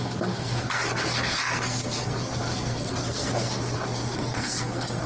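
Scrubbing and wiping on wet car door glass while it is cleaned for window tint film: a scratchy rub about half a second in, then light knocks and clicks.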